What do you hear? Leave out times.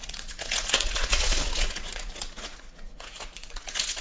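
Foil wrappers of Panini Prizm football card packs being torn open and crinkled by hand.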